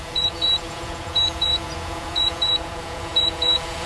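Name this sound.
drone controller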